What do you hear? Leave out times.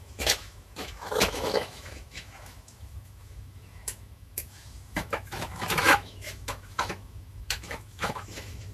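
Wet plaster being spread and scraped onto a concrete-block wall with a wooden float and by hand, in irregular scraping, smearing strokes.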